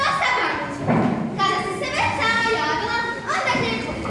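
Children's voices talking in a large hall.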